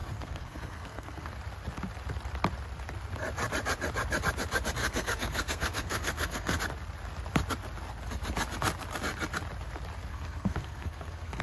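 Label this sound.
woodworking by hand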